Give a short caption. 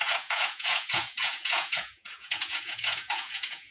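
Hands working the plastic gooseneck phone-holder clamp and mount of an LED ring light: a few separate clicks.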